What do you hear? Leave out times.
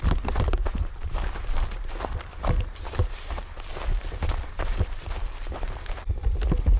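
Footsteps moving quickly through dry grass and brush, with irregular scrapes and rustles as the brush drags past, over a heavy low rumble on the microphone.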